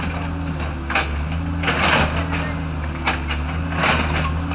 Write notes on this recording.
demolition of Shirleys house, abandoned since 2005, burnt out 2010, my dogs, Sophie and Shirley barking